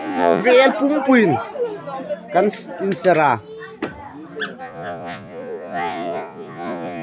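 Several people talking at once in lively chatter, with a few high, sliding exclamations in the first half.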